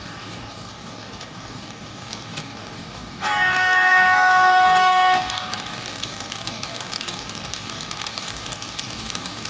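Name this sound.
model train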